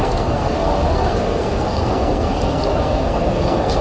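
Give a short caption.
Shopping-mall ambience: a steady low rumble of the building with a murmur of shoppers' voices and a few faint clicks.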